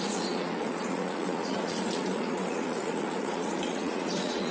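A steady rushing hiss like running water, with a few faint soft squishes of fingers mixing rice on a plate.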